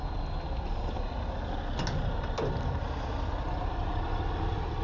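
Heavy diesel engine idling steadily as a low drone, with two sharp clicks a little over one and a half seconds in, about half a second apart, as a side compartment door's latch is opened.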